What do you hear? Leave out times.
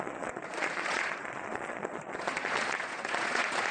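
Audience applauding.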